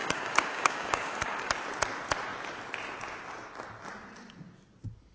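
Audience applauding, with a few sharp claps close by standing out. The applause dies away about four seconds in.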